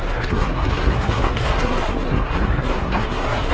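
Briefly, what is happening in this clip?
Vehicle travelling on a dirt road: steady road rumble mixed with heavy wind buffeting on the microphone, a dense, even noise with a deep low rumble and no breaks.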